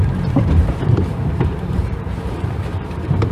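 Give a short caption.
Mitsubishi Triton pickup driving slowly over rough, potholed dirt, heard from inside the cabin: a low rumble from the tyres and suspension, broken by repeated knocks and thuds over the bumps.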